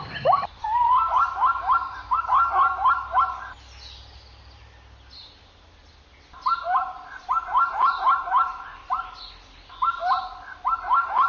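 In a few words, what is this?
zebra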